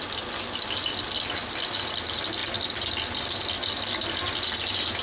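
Beef-mince chapli kabab patty frying in hot oil on a tawa: a steady sizzle that grows slowly louder as the oil bubbles up around it.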